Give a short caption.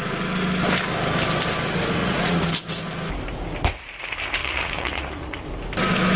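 A car engine idling.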